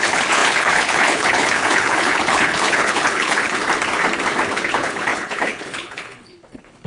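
A roomful of people applauding, a dense patter of many hands clapping that dies away near the end.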